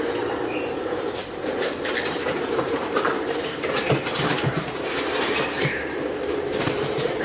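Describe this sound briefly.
Toy poodle puppies scampering about the pen: light, scattered scuffs and taps of small paws on the floor mat and foam steps, over a steady low hum.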